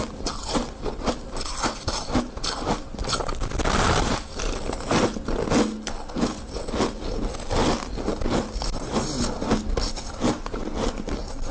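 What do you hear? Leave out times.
Biting and chewing into a large chunk of soft, frosty ice: a dense, continuous run of crisp crunches and crackles.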